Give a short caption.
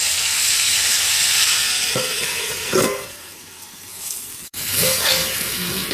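Metal ladle stirring and scraping pieces of goat skin frying in masala in an aluminium kadai, over a steady sizzle.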